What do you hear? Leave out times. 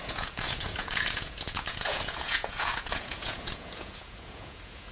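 A plastic trading-card pack wrapper (2018 Classics football) being torn open by hand and crinkled.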